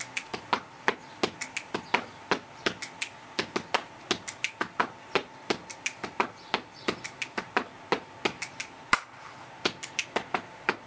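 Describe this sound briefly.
Body percussion.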